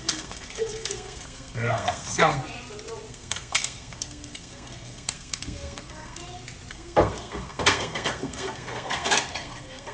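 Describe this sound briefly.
Eggs sizzling in a frying pan while a spatula stirs them and knocks against the pan a few times.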